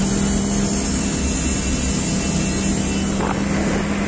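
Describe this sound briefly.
BMW E36 engine and road and wind noise heard from inside the cabin, a steady low drone while cruising.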